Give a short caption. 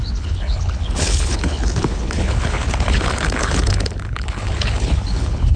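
Outdoor ambience: a steady low rumble with light rustling as a hand brushes the stiff, waxy leaves of sea kale, and a few faint bird chirps.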